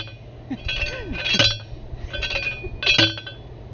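Hand post driver slammed down onto a fence post three times, about a second and a half apart, each blow a sharp metallic clank that rings briefly.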